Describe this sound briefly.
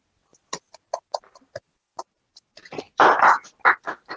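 Scattered hand claps from a few people applauding over a video call.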